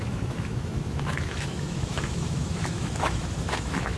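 Footsteps on pavement, a few uneven scuffs and clicks, over a steady low hum.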